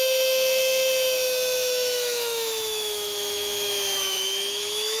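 High-speed rotary grinder cutting metal inside a car's exhaust pipe: a steady high whine whose pitch sags in the middle of the cut as the wheel bites into the metal, then climbs back near the end.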